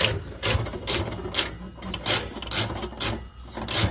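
Hand ratchet being worked back and forth to tighten a bolt on a metal battery box, its pawl clicking in short rasping strokes about twice a second.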